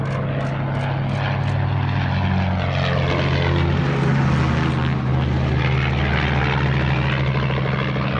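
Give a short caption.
Pitts Special S-2A aerobatic biplane's engine and propeller running at power as it flies aerobatics overhead, the note shifting in pitch as it manoeuvres and passes.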